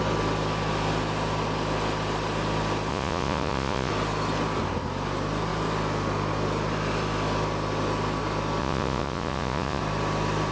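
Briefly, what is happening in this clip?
Murray hydrostatic riding mower's engine running steadily under way.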